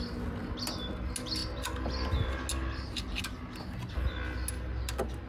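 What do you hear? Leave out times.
Wrench clinking on a bolt in a car's engine bay: irregular sharp metallic clicks, with birds chirping faintly.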